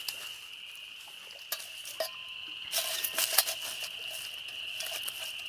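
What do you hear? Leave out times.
Knife scraping and clicking against a wooden peg and tree bark as the sharpened peg is worked into a hole bored in a birch trunk.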